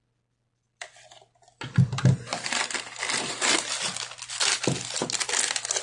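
A small clear plastic bag holding screws and wall plugs crinkling as it is handled, starting about one and a half seconds in and going on in a run of crackles.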